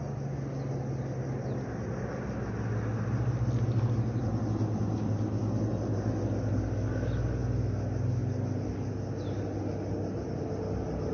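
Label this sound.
engine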